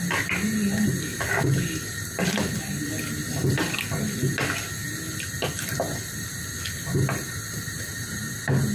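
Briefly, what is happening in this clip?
Wooden spoon stirring wet meat, onion and tomato in an earthenware handi.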